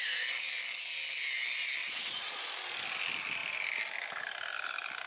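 Angle grinder with a cutoff disc cutting through the corroded copper end cap of a heat exchanger shell, a loud high whine with grinding hiss. After about two seconds it grows quieter and its pitch slowly drops as the cap comes free.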